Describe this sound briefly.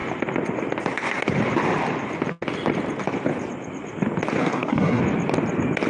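Many firecrackers and fireworks going off at once across a city: a dense, continuous crackle of overlapping pops and bangs.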